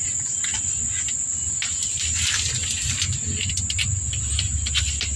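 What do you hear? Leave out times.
Steady high-pitched insect drone, such as crickets, over a low background rumble, with scattered faint clicks and a few brief faint high calls.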